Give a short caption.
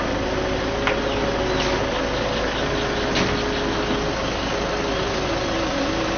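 Outdoor bustle of voices with a car engine idling, under a held, wavering tone, broken by several sharp knocks.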